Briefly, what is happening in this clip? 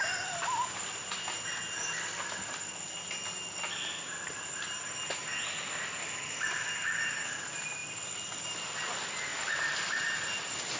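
Tropical forest ambience: a steady high-pitched insect drone throughout.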